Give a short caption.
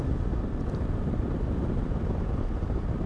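Yamaha Ténéré 700 parallel-twin motorcycle riding at a steady cruising speed: a steady low rumble of wind over the camera microphone, with the engine and road noise underneath.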